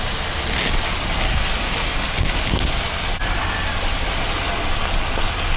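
Wet hands squeezing and packing crumbly spiced çökelek curd into a ball over a steel tray, a fine steady crackle with crumbs falling onto the metal. Two short sharp taps about two and two and a half seconds in.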